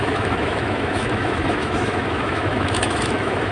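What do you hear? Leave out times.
A steady background hum.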